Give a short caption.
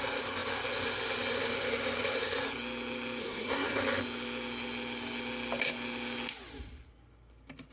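Rotary tool running at a steady high speed with tubing chucked in its collet, with spells of harsh scraping as the spinning tubing is cut.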